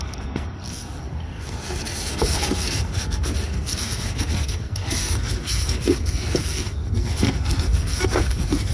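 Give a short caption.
A cloth rag rubbed and scrubbed around the inside of a plastic air filter housing by a gloved hand, in quick irregular strokes.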